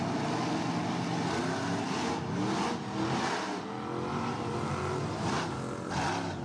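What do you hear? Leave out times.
Lifted GMC mud truck's engine revving hard, its pitch rising and falling, as the big mud tires churn through the pit and throw mud.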